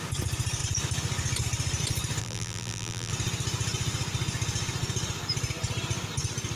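A small engine running steadily and faintly, a low, fast, even putter.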